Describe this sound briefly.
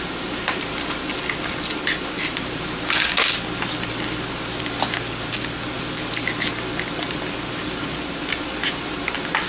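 A longhaired cat biting and crunching bits of food taken from chopsticks: scattered clusters of short crisp crunches and clicks over a steady low hum.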